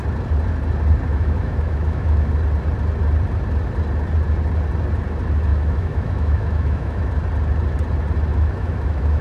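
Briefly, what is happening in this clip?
Hino Profia heavy truck's diesel engine idling steadily, heard from inside the cab as a low, even hum.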